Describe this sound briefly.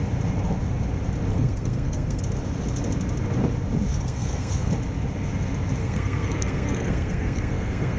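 Steady rumble inside an Electrostar electric multiple-unit train running at speed, the wheels and running gear droning evenly, with a few short sharp clicks.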